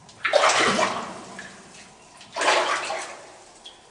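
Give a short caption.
Feet wading through shallow water.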